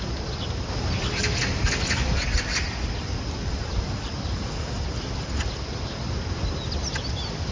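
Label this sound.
wildlife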